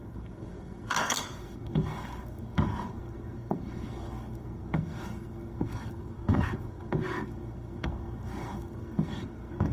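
Slotted plastic spatula scraping and pushing scrambled eggs around a nonstick frying pan, an irregular run of short scrapes and light knocks. The loudest is a sharp double knock about a second in.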